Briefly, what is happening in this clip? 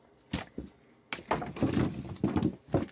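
Tools and parts being picked up and set down.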